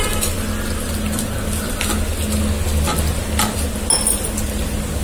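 Hand mixing rice flour and water into a dough in a bowl: soft scattered clicks and knocks, with one sharp ringing clink about four seconds in, over a steady low hum.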